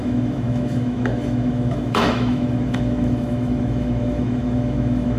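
A steady low hum with one sharp clack about two seconds in, as a chef's knife is set down on a plastic cutting board, followed by faint clicks of handling.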